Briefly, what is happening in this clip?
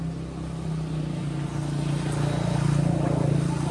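A motor vehicle driving past.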